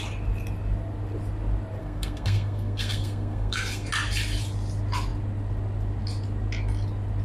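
Benchtop microcentrifuge spinning with a steady low hum, under scattered light clicks and rustles of plastic tubes and lab ware being handled at the bench.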